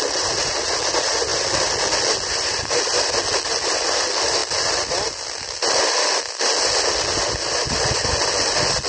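FM radio receiver giving out loud static hiss on a weak or empty frequency, with no programme audible. The noise changes abruptly about five and a half seconds in and again about a second later, as the tuning moves.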